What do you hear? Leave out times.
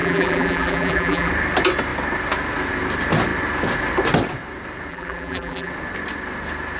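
A fishing boat's engine running steadily, with a few sharp knocks and clatters of gear being handled on deck.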